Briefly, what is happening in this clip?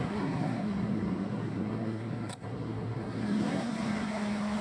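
FG Wilson 200 kVA turbocharged diesel generator set running steadily at its governed speed of about 1500 rpm, a constant deep hum with a few brief dips in level.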